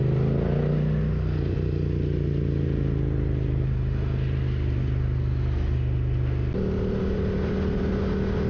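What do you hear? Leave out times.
BMW F900R's parallel-twin engine running under way.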